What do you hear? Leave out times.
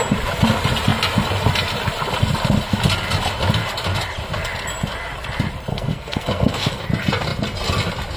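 A pair of Ongole bulls hauling a wooden bullock cart through a shallow river: irregular splashing and knocking of hooves and cart wheels in the water.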